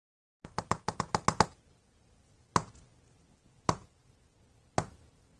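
Light taps, fingertips on a touchscreen device: a quick run of about seven taps in the first two seconds, then three single taps about a second apart.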